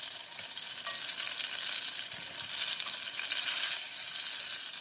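Chicken thighs frying in hot oil in a big pot: a steady, loud sizzle that swells and eases as pieces are lifted out with metal tongs.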